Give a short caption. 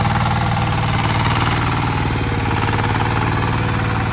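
VST 165DI power tiller's single-cylinder diesel engine running steadily under load as the tiller is driven through a flooded paddy field on cage wheels.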